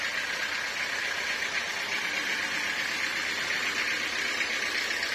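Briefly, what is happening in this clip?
Diesel engine driving a homemade sawmill, running steadily with a steady high whine over its low hum.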